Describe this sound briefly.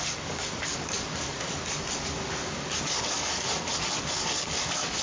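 A paintbrush rubbing and dabbing paint onto a stretched canvas.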